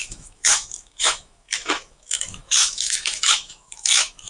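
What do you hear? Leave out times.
Iceberg lettuce wrapped around stir-fried noodles being bitten and chewed.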